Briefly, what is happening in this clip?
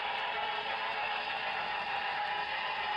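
Model freight train running along a layout's track.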